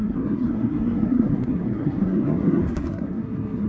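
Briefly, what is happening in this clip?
Car driving at steady speed, its engine and road noise heard as an even low hum from inside the cabin.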